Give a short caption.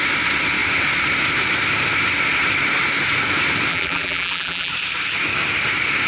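Racing go-kart engine running under way on track, heard from the kart itself as a steady dense noise.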